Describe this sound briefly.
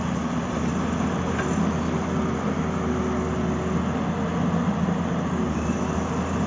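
Tata Hitachi crawler excavator's diesel engine running steadily with a low, even hum as the machine digs into the hillside.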